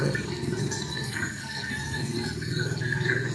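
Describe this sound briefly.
Water pouring from pipes into a fish holding tank with a steady splashing.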